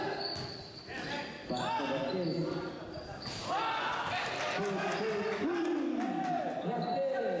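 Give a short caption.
Indoor basketball game: players and spectators shouting over each other with a basketball bouncing on the court, all echoing in a large hall.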